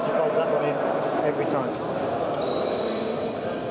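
Basketball game sounds in a large sports hall: a steady murmur of players' and spectators' voices, with several short, high sneaker squeaks on the court floor.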